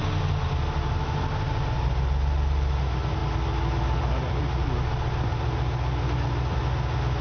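Supercharged V8 engine idling with a steady, deep sound.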